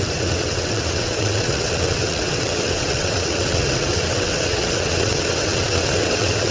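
Oat Foundry split-flap display with many flap modules flipping at once, their clicks blending into a steady, even rattle.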